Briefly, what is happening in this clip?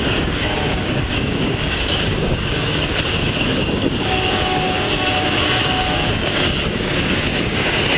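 Double-stack intermodal train's well cars rolling past: a steady rumble and clatter of wheels on rail. A few brief, faint tones sound over it.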